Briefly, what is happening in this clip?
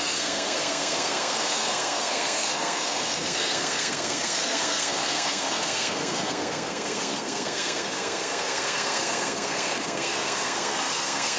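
Steady, loud engine noise of a Pilatus PC-12 single-engine turboprop taxiing close by.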